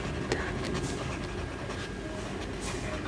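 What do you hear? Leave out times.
Pencil writing on a textbook page: faint scratching of the lead on paper, in short strokes as letters are formed.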